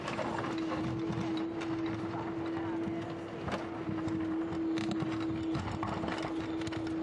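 Mini excavator running with a steady hum, its bucket scraping and knocking in the soil as it digs out a trench.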